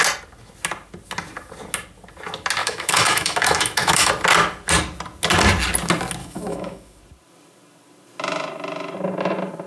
Wooden door unlocking with a key
A wooden door being slowly unlocked with a key.
door, door-key, field-recording, foley, key, keys, open, open-door, unlock, wood, wooden-door